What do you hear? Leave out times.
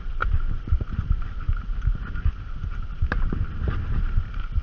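Mountain bike rolling fast down rough dirt singletrack: a continuous rumble of tyres and wind on the microphone, with a steady high buzz underneath and sharp rattles and clicks from the bike over bumps.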